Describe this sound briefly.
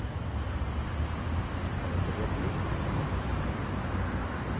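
Steady low rumble of city traffic, an even outdoor urban background without distinct events.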